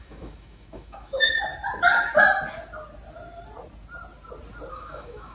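Bordoodle puppy whining: one short, high-pitched burst of whine about one and a half seconds in, followed by faint high chirps.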